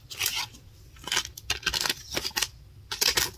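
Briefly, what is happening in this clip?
A trading card being slid into a clear plastic penny sleeve: a series of short, soft, scratchy plastic rustles and scrapes.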